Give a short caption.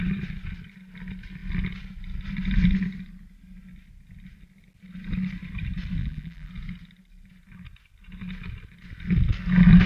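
Mountain bike riding fast down a dirt trail: tyres rolling and crunching over dirt and stones, with wind buffeting the camera's microphone.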